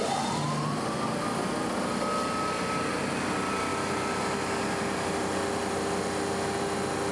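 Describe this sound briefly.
Electric train air compressor running on a display stand.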